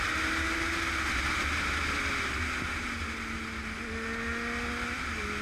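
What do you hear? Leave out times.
Motorcycle engine under way, its note rising and falling with the throttle.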